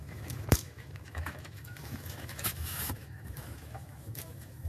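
Scattered light taps and scrapes, with one sharp click about three quarters of a second in.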